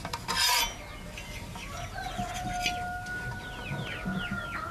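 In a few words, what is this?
birds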